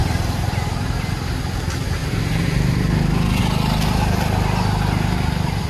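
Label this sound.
vehicle engine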